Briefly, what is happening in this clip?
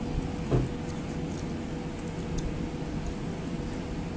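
Eating by hand from a ceramic plate: a few short clicks and taps of fingers and food against the plate.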